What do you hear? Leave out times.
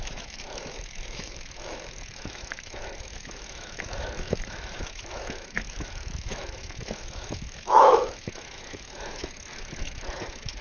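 Mountain bike riding up a rocky gravel trail: tyres crunching over loose stones and the bike rattling.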